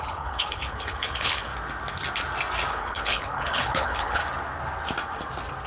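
Clear plastic bag crinkling and rustling in the hands, with small plastic tools clicking as they come out of it; one sharper click about three and a half seconds in.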